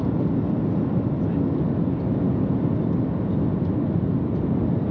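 Steady rumble of airliner cabin noise in cruise, the engine and airflow noise heard inside the economy cabin of a Boeing 737 MAX.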